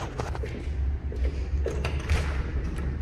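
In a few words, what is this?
footsteps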